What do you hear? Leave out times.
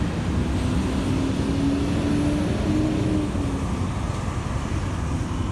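Road traffic: a motor vehicle's engine accelerating.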